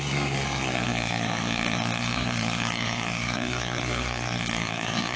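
Mahindra 575 DI tractor's four-cylinder diesel engine running steadily under load as it pulls a trolley heaped with sugarcane. Its pitch sags slightly about half a second in, then holds.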